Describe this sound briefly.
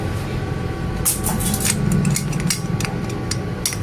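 Electric arc welding crackling on steel.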